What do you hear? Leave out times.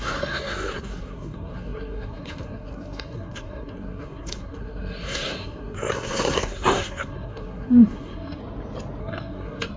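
Close-up eating sounds from someone eating hakka noodles and chili chicken.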